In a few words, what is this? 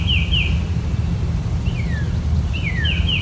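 turkey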